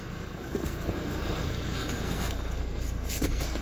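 Rustling and a few soft clicks of someone moving past a folded second-row seat into an SUV's third row, over a steady low cabin hum.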